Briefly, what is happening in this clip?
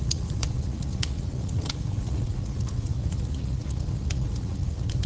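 Wood fire burning in a fireplace: a steady low rumble with frequent sharp crackles, pops and spits from the burning logs.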